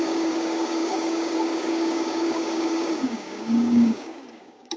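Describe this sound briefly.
High-speed countertop blender crushing ice with grapes and spinach.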